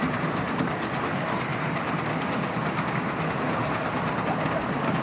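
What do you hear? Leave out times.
7.25-inch gauge miniature railway train running on its track, heard from an open passenger carriage: a steady rattle of wheels on rails.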